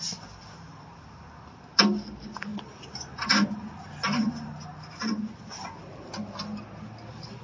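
Irregular clicks and light knocks of a stuck old filler cap on a tractor's hood being gripped, tapped and twisted loose by hand, about a dozen over several seconds.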